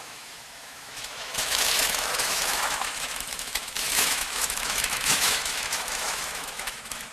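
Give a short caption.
Clear plastic backing liner being peeled off a large sheet of window film: crinkling and a long crackling peel.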